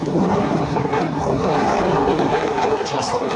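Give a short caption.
Casters and dollies rolling and scraping across a concrete floor as heavy equipment and a plywood table on wheels are shoved into place.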